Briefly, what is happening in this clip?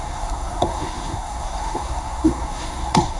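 A hammer striking the back of a hatchet set into a piece of cedar, splitting it apart.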